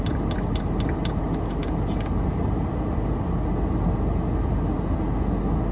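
Pump spray of a fine fragrance body mist: a run of quick light clicks, about four a second, then one sharper spray burst about two seconds in. Under it, a steady low rumble inside a car.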